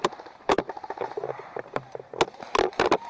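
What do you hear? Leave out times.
A GoPro rattling and knocking in a loose base-plate mount: a string of sharp, irregular clacks.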